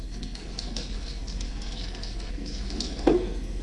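A man weeping quietly between sentences, with one short, muffled sob about three seconds in, over a steady low hum.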